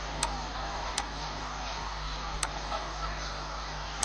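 Computer mouse clicking: a few single, sharp clicks spaced irregularly over a faint steady hiss and low hum.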